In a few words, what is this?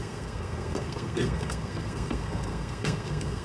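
clicks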